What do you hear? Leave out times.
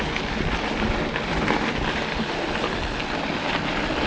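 Mountain bike riding over a dirt trail: a steady rush of wind on the microphone with tyres crunching over the dirt and gravel, and a few sharper clicks and knocks from the bike.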